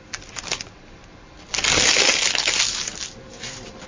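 A few light clicks of handling, then a foil pack wrapper being crumpled up. The crinkling starts loud a little under two seconds in and lasts about a second and a half.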